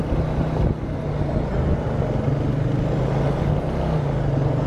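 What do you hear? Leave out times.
Honda Rancher ATV's single-cylinder four-stroke engine running while it rides a dirt trail.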